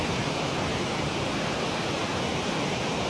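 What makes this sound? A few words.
floodwater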